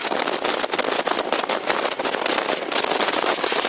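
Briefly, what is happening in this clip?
Wind buffeting the microphone of a moving Harley-Davidson motorcycle, loud and crackling, with the engine running underneath.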